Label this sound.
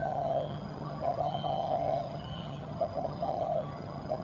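dove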